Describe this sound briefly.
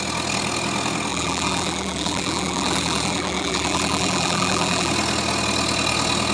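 Engine of an old tractor, standing abandoned for twenty years and just started, idling steadily.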